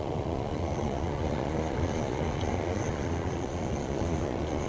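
Steady low rumbling background noise with no distinct sounds in it.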